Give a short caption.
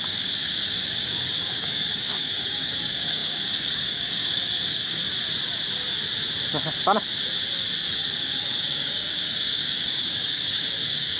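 Steady, high-pitched insect chorus.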